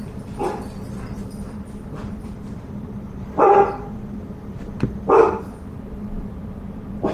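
A dog barking in separate single barks: faint at first, two loud barks in the middle about a second and a half apart, then a softer one near the end.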